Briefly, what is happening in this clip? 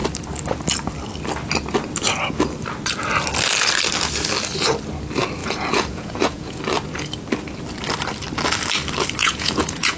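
Close-miked bites and chewing of crispy pata, the deep-fried pork leg's crackling skin crunching in dense sharp cracks.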